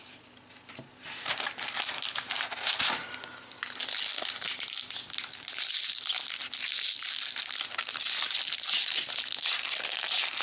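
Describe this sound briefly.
Foil trading-card booster pack wrapper crinkling and crackling as fingers work it open.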